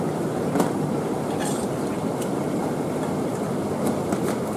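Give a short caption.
A steady low rumble fills the background, with a few sharp clicks and crunches as scissors snip into spiny sea urchin shells.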